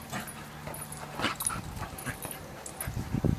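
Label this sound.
dog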